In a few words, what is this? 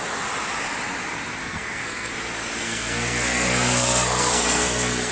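road traffic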